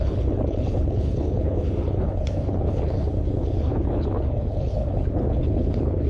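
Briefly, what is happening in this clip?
Steady low drone of a sportfishing boat's engines running, with a few faint scattered ticks.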